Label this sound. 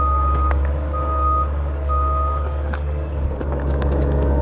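skid steer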